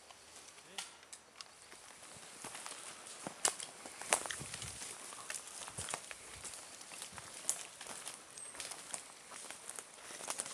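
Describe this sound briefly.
Several people's footsteps crunching over dead branches and forest-floor litter, with frequent irregular snaps and cracks of twigs underfoot.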